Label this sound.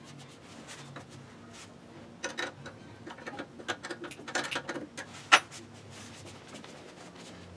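metal linkage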